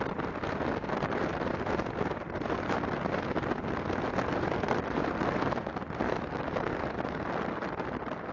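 Wind rushing over the microphone of a motorcycle being ridden at road speed, with the bike's engine and tyre noise underneath as a steady rumble.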